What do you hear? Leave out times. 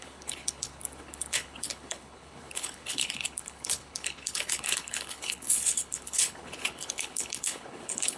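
A thin plastic seal wrapper being picked at and torn off the cap of an acrylic paint marker. It gives irregular crinkling and crackling with many small clicks, and the wrapper tears unevenly instead of along its tear line.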